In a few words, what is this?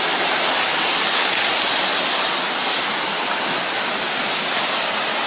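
waterfall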